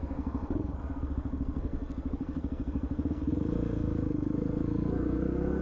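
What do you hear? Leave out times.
2016 Suzuki DRZ400SM supermoto's single-cylinder four-stroke engine running at low revs, each firing pulse separately audible.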